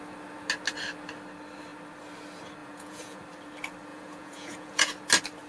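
Short crisp crunches from a crispy pan-fried kimchi pancake being cut or bitten: a small cluster about a second in and a louder pair about five seconds in, over a steady faint hum.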